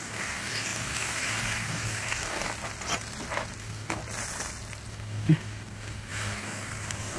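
Sausages sizzling in a hinged wire grill basket over glowing embers: a steady hiss with scattered pops and crackles.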